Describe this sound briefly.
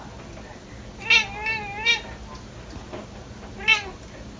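A Bombay cat chirping at birds outside the window.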